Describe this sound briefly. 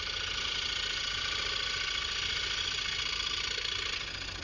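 Wood lathe running while wood is worked on it, a dense rasping noise with a high whine.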